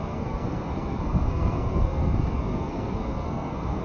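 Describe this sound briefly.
Fast water rushing steadily down a rock-lined channel in a constant, even wash of noise.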